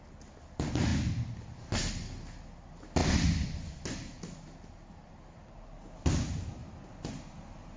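Karate strikes slamming a padded kick shield into a stuffed grappling dummy, with the shield knocked off and falling onto the dummy and mat. There are four heavy thuds, about a half, one and a half, two and a half and five and a half seconds in, with lighter knocks between them.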